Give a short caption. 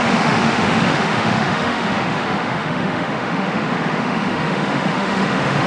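Road traffic passing close by: a steady rush of tyres and engines that swells and eases several times as vehicles go by.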